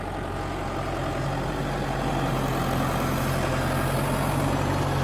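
Diesel tractor engine running steadily at low revs close by, growing a little louder as the tractor draws near.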